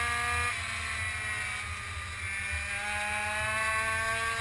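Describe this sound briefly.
Racing quad's engine heard from on board, pitch climbing steadily under throttle and dropping back sharply several times as the quad goes round corners.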